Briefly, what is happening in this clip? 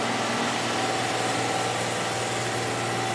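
Csepel D566 truck's diesel engine revving hard under load in deep mud.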